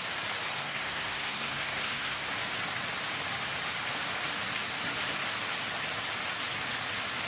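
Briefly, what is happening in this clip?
Heavy rain falling steadily onto standing floodwater and wet ground, an even, unbroken hiss.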